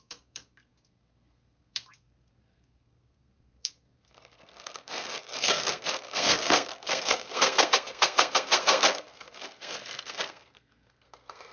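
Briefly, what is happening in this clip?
Hard Runts candies falling into toilet bowl water.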